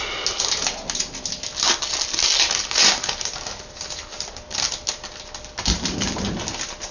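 Upper Deck Black Diamond hockey trading cards handled and flipped through by hand: a run of dry rustles and sharp card-edge clicks, loudest about two and a half seconds in.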